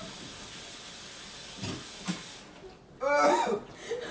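A kitchen tap running into the sink, shut off a little over halfway through, then loud coughing and hacking near the end: the throat irritated by a mouthful of dry cinnamon.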